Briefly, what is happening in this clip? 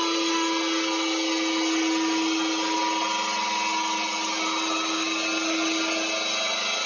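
Handheld electric router running steadily, its bit cutting a curved groove into a wooden board: a steady motor whine over the hiss of the cut.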